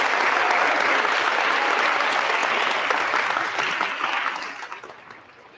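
Audience applauding: a dense, steady clapping that fades away over the last couple of seconds.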